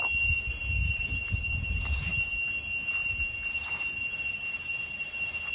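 Cicadas calling in a steady, high-pitched drone, several pitches held at once, with a low rumble during the first couple of seconds.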